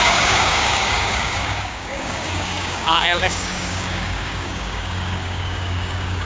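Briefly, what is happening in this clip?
Steady highway traffic, with a coach bus passing close at speed.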